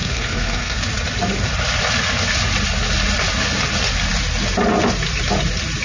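Diced potatoes sizzling and crackling in hot oil in a granite-coated frying pan. The sound swells briefly about four and a half seconds in, and there is a sharp click near the end.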